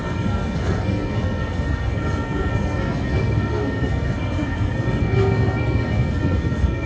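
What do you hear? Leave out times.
Freight train wagons rolling steadily past at a level crossing: a continuous heavy rumble of wheels on rail, with steady high-pitched ringing tones running over it.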